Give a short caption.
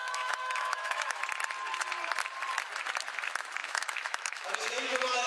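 Drift cars on track: engines revving up and down in repeated sweeps, with tyre squeal and skidding under the engine noise.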